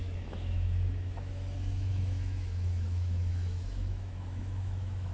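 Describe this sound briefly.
City street ambience.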